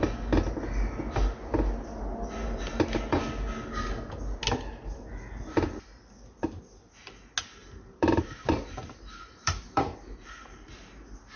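Irregular clicks and light knocks of metal and plastic parts being handled on a washing machine's gearbox mounting plate, with a few sharper clicks from about seven and a half to nine and a half seconds in.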